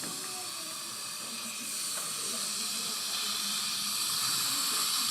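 Steady hiss of dental suction running from a NOLA dry-field retractor and suction device in the patient's mouth.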